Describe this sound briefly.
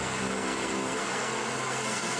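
Wood lathe spinning a small spindle blank while a hand-held turning tool cuts it, a steady hiss of cutting and machine noise.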